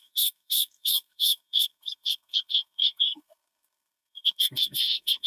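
A small animal's call: short, high chirps on one pitch. About a dozen come in a run that gradually quickens, then after a pause a second, faster run follows near the end.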